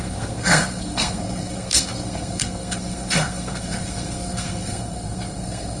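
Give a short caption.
Mahjong tiles clicking as players draw, set down and discard them on the table.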